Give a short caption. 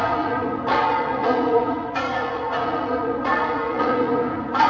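Several church bells of a bell tower ringing together in a continuous peal.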